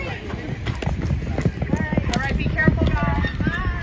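Horse galloping through a barrel-racing pattern on arena dirt, its hoofbeats a quick run of dull thuds. People's voices shout and call over them, growing louder in the second half.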